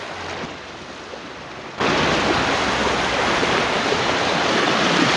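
River water rushing and splashing over rocks in shallow rapids, a steady rush with no distinct strokes; about two seconds in it suddenly becomes much louder.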